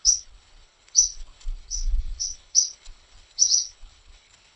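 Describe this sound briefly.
A bird's short, high-pitched chirps, repeated irregularly all through, often in quick pairs or threes.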